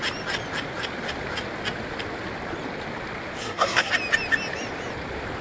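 Shallow river rapids rushing steadily over rocks. Over the water come quick runs of high-pitched laughter, at the start and again about three and a half seconds in.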